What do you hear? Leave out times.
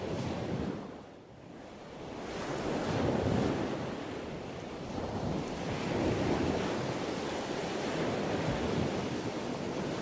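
Ocean surf.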